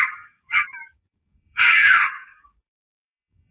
Fox Screams
The sound of a wild fox screaming in our neighborhood in the middle of the night. This could be used as a pained yell of some sort. This sound is a part of the Screaming/Vocal Horror pack.